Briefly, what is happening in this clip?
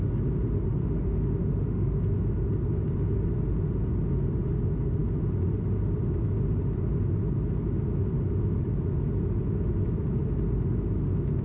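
Steady cabin noise inside an Airbus A220 in flight: a constant low rumble of airflow and its Pratt & Whitney geared turbofan engines, with a faint steady hum above it.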